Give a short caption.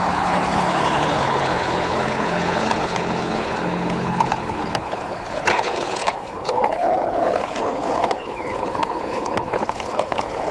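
Skateboard wheels rolling on concrete, with frequent sharp clacks and pops of boards hitting the ground during tricks.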